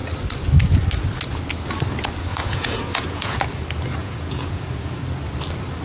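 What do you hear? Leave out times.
Ground chicken kebab mixture being patted and squeezed into a ball by hand.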